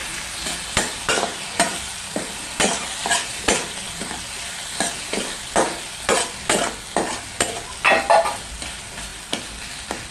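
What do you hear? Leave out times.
Metal spatula stirring and scraping masala paste frying in a steel kadai.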